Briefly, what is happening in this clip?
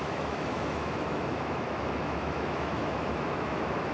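Sea surf washing on the shore: a steady, even hiss of water with no single breaking wave standing out.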